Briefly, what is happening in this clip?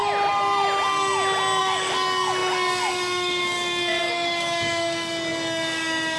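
Fire truck sirens on arrival.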